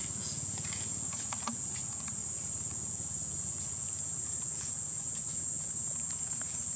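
Steady high-pitched drone of insects over a low rumble, with a brief sharp click a little over a second in.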